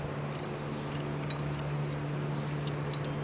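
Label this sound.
machine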